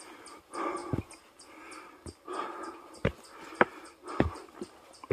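Heavy, rhythmic breathing of an exhausted hiker climbing stone steps, a breath about once a second, with several sharp footfalls knocking on the stones.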